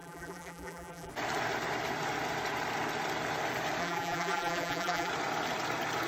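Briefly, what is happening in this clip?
Chicken pieces simmering in a ketchup sauce in a frying pan, the sauce bubbling steadily.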